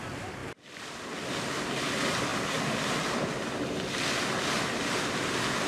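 Fountain jet gushing up through a pond's surface: a steady rushing splash of water. It cuts out briefly about half a second in, then builds up and holds.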